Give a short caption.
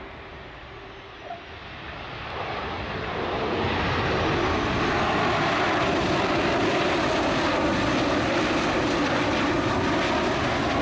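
A Boeing 737 airliner's twin jet engines running loud as it moves along the runway.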